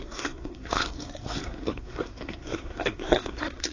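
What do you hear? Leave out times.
Close-miked chewing of spicy boneless chicken feet and cherry tomato: many sharp, crunchy bites of cartilage with wet chewing between them.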